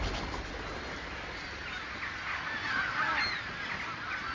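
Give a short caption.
A huge flock of birds calling all at once as it flies off, a dense mass of short overlapping cries.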